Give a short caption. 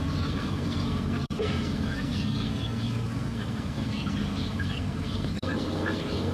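Outdoor ambience.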